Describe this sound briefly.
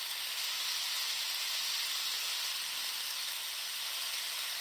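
HO scale model freight trains running on sectional track: a steady hiss of small metal wheels on the rails and the locomotive motors.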